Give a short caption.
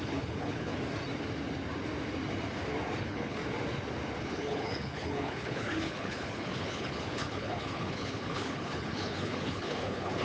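Container freight train passing close by, its wagons rolling past with a steady rumble and clatter.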